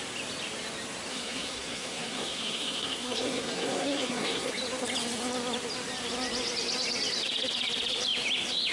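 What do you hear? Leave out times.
A flying insect buzzing with a steady low hum.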